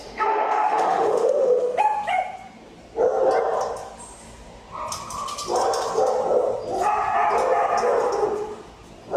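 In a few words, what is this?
dog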